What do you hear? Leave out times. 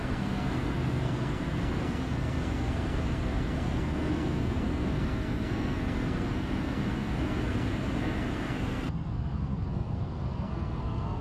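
Subaru Forester's 2.0-litre flat-four engine running steadily at idle, heard close up at the front grille.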